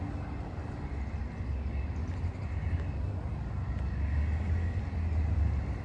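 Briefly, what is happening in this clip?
Outdoor ambience.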